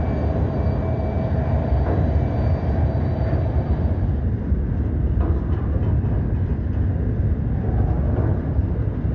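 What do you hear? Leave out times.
SCT Logistics diesel-electric locomotives passing close, engines running with a steady whine over the low rumble of the train.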